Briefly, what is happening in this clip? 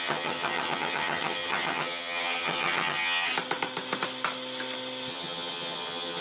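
Quick-release bar clamps being ratcheted tight onto laminated wood strips.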